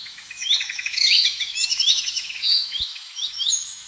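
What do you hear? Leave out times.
Small birds chirping over and over in high, quick calls and fast rattling trills, with a few brief moments where the sound cuts out.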